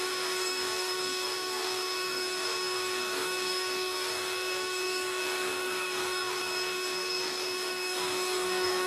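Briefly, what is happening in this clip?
CNC flat coil winder running, its stepper motors giving a steady whine over a mechanical hiss while it winds a flat spiral coil of super fine enameled copper wire.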